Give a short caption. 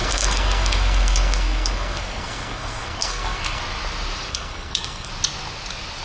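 Close-up eating sounds: sucking and wet mouth clicks on a jelly candy on a stick.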